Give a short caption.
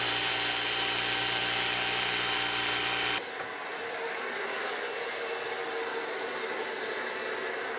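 Milwaukee M18 Fuel cordless jigsaw cutting a circular opening in cement backer board (Hardie board), with a shop vacuum nozzle drawing off the dust at the blade. The steady cutting noise changes abruptly several times.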